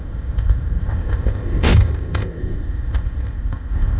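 Hotel room door shutting: one loud thud about two seconds in, followed by a smaller click of the latch.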